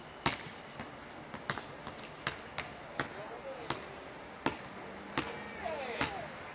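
A basketball bouncing on an outdoor asphalt court: a string of sharp, short thuds about every half second to second.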